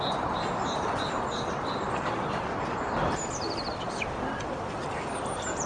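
Small songbirds calling: a run of about eight evenly repeated high notes over the first two seconds, then short quick chirping phrases, with falling notes about halfway through and again near the end. A steady background noise runs underneath.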